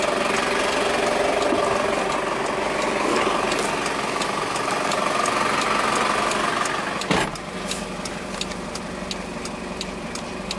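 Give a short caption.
1997 Toyota Hiace Regius diesel engine idling steadily, heard from inside the van.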